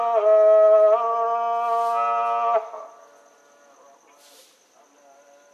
Bamako, Mali - Mosquée Mohamoud Dicko - Bamako
Bamako - Mali
Quartier de Badala Bougou
Mosquée Mohamoud Dicko
Appel à la prière de 4h30 AM